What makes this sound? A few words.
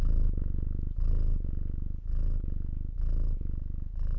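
cat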